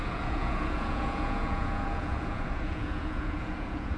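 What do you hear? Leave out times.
Steady low rumble of city street traffic, with a vehicle engine running close by.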